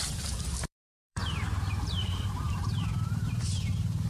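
A brief dropout about a second in, then a steady low hum under several short, high animal calls that fall in pitch.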